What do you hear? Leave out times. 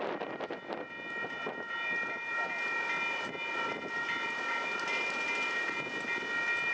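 A train passing with the rushing rumble of wheels on rail.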